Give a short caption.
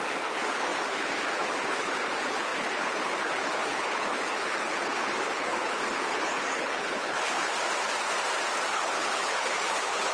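River water rushing over shallow gravel rapids.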